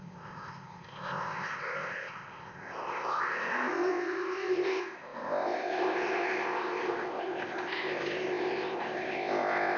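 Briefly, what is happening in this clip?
Yamaha YFZ450 quad's single-cylinder engine revving hard under full load up a steep cinder hill.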